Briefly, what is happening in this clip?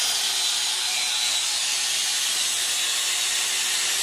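Electric angle grinder with an abrasive disc running continuously against a steel motorcycle exhaust muffler, its motor whine wavering in pitch under a loud grinding hiss, with two brief dips in level.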